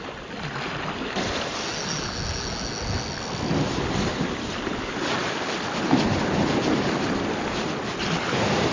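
Sea waves washing over shoreline rocks, swelling and falling back in several surges.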